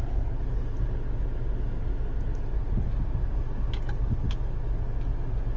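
Steady low rumble of road and engine noise inside a Tata Altroz's cabin, with a few faint clicks about three and a half seconds in.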